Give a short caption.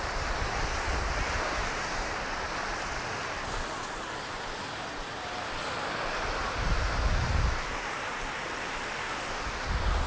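Small, calm sea waves breaking and washing up a sandy shore, a steady hiss of surf.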